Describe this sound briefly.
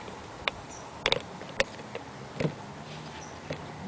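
Sparse light clicks and taps of handling noise on a thin plastic container, irregular and spaced out.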